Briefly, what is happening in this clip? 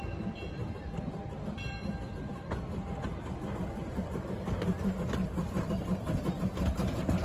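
Narrow-gauge steam locomotive Judy K passing at close range with its coaches, a steady rumble of exhaust and wheels.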